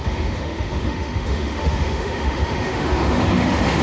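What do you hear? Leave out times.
Hiroden streetcar 3701 approaching on the tracks, its running rumble growing steadily louder.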